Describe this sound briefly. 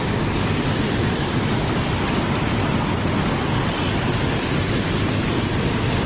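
Steady rushing of a small mountain stream cascading over rocks in a low waterfall close by.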